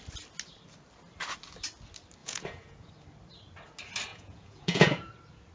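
Metal barbecue tongs and the steel lid of a small drum smoker clattering as a rack of pork ribs is put back on the smoker. There is a series of light clicks and knocks, and the loudest clank comes about four and a half seconds in, as the lid goes back on the drum.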